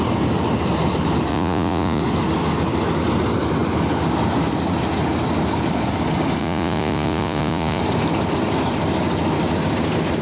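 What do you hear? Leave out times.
Combine harvester running close by: a steady, loud mechanical noise of engine and machinery with a constant low hum, unchanging throughout.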